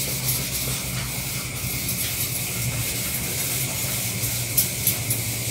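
Whiteboard eraser rubbing across a whiteboard in faint wiping strokes, a few slightly louder about four and a half seconds in, over a steady low hum and hiss.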